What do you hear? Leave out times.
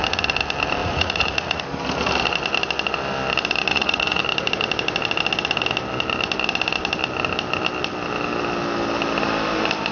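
Motorcycle engine running and changing speed, its pitch falling and rising repeatedly.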